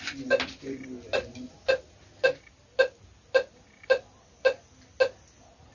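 Handheld long-range treasure locator with a telescopic antenna giving short, evenly spaced beeps, about two a second, which stop shortly after five seconds in.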